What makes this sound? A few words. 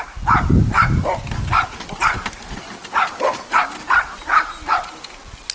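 dog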